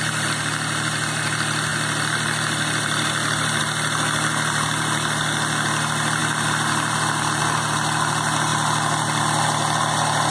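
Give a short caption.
A Mitsubishi Shakti VT 224 mini tractor's diesel engine running steadily at a low, even speed.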